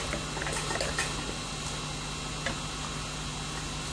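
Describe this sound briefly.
Steady hiss and low mains hum from the recording.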